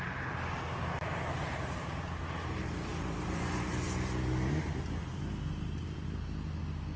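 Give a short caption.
Motorcycle engines and passing traffic: bikes go by and rev, their engine pitch rising and falling.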